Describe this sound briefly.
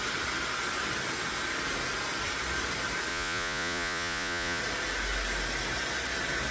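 A Dyson Supersonic hair dryer running steadily while drying wet hair.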